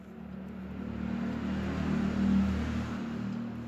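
A motor vehicle passing by, its engine hum and road noise swelling to a peak about two and a half seconds in and then fading away.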